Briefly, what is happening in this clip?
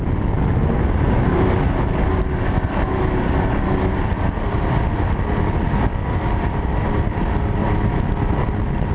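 Finnsport 500RS speedboat running at speed: a steady engine drone over a heavy low rush of wind and water.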